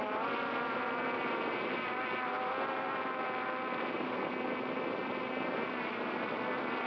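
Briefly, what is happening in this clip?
Radio-controlled drone's motors and propellers buzzing, heard from its onboard camera, the pitch of the whine rising and falling as the throttle changes.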